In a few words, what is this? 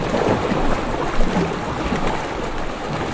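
waves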